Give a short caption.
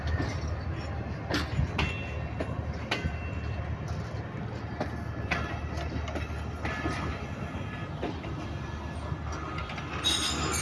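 Passenger coaches of a departing diesel-hauled train rolling past on the rails, with clicks over the rail joints.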